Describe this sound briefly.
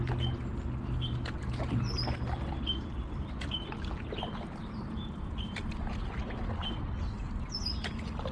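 Canoe paddling: water dripping and splashing off the paddle, with scattered light knocks against the hull.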